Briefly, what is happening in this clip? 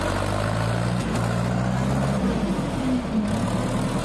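Tractor diesel engine pulling a fully loaded trolley.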